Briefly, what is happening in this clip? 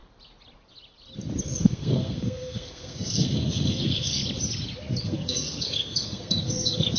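Small birds chirping.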